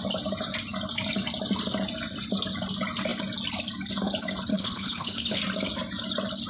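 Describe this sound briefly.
Steady rain falling on a paved yard: a dense, even patter and hiss of drops splashing on wet concrete.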